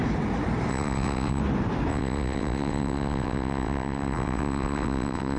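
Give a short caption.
Trams rolling along street track, running steadily over the rails with road traffic going past.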